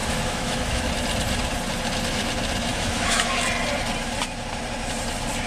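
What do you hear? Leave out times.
Bank ATM's coin-counting mechanism running as it counts deposited coins: a steady mechanical whir with scattered small clicks and ticks.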